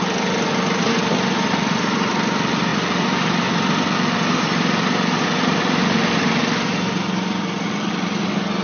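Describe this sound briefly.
Vehicle engine and tyre noise heard from inside the cab while driving slowly along a dirt site road.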